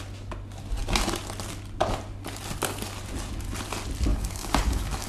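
Plastic wrapping crinkling as a cardboard sweet box is handled and opened, in irregular rustles with small clicks and taps.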